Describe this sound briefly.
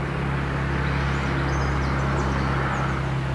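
Inland cargo ships' diesel engines giving a low, steady drone, with birds chirping.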